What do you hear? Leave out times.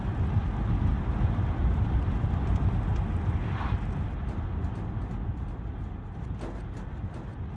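Chevrolet Nova driving along a road: a loud, steady rumble of engine and road noise with wind buffeting the microphone, slowly fading.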